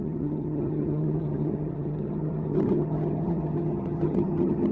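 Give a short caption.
Car driving at highway speed, heard from inside the cabin: steady engine and tyre rumble.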